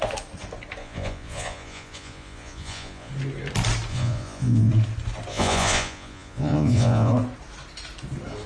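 Clicks and clacks of plastic and metal as an Apple Extended Keyboard II's case is handled and pried apart by hand, with two sharper snaps about three and a half and five and a half seconds in. Short low vocal sounds from the man working come in between, the loudest around six and a half seconds in.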